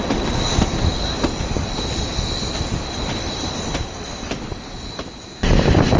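Narrow-gauge train's wheels squealing against the rails on a tight curve, a steady high squeal with occasional clicks from the track. About five and a half seconds in, loud rushing wind noise on the microphone suddenly takes over.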